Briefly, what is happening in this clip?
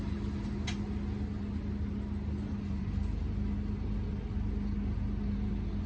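Inside a Scania OmniCity bus: the engine cooling fan drones with a steady hum.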